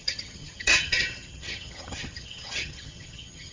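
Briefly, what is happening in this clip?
Crisp, charred crust of a spit-roasted whole buffalo being torn off by hand: a few faint crackling rips.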